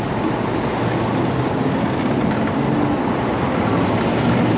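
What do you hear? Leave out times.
Steady rush of road and wind noise while riding a Kaabo Wolf King GT dual-motor electric scooter through traffic.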